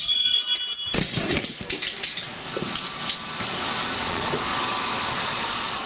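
CNC mill spindle spinning up with a chuck-locking wrench left on it: a high whine, then the wrench flying off in a clatter of hard knocks as it strikes safety glasses and a camera tripod and the camera falls. A steady machine noise follows and cuts off suddenly near the end.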